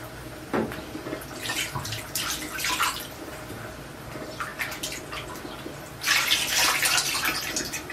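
Water splashing as a ceramic bowl is rinsed over a steel basin, in irregular splashes with a louder stretch of splashing near the end. There is a short knock a little under half a second in.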